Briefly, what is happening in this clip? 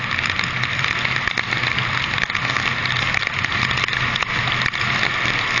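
Car driving on a rain-soaked, flooded road, heard through a camera mounted outside on the hood: a steady hiss of tyres and water spray over a low engine hum, with many sharp ticks of rain striking the camera.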